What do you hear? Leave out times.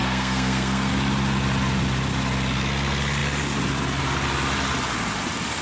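Kubota rice combine harvester running.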